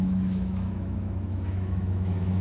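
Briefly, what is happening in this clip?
Passenger elevator running as the car travels between floors: a steady low hum from its drive, with a few faint clicks.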